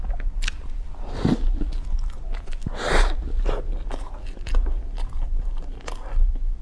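Close-miked chewing of a crumbly chocolate bread, with soft crunches and wet mouth clicks, and a louder crackling burst about two and a half seconds in. A low steady hum runs underneath.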